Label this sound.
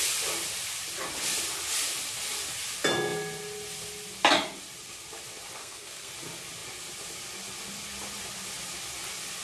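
frying oil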